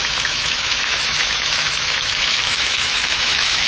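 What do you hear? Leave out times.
Cubed potatoes frying in oil in a wok: a steady sizzle with scattered small crackles.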